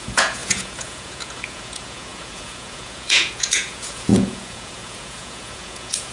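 Small 3D-printed plastic parts handled and set down on a tabletop: a handful of sharp clicks and taps, the loudest a pair about three seconds in, followed by a duller knock.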